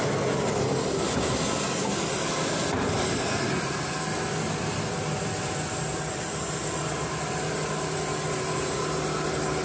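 Band sawmill running steadily with a machine hum, and one sharp knock about three seconds in.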